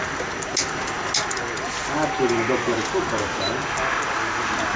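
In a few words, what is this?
ambience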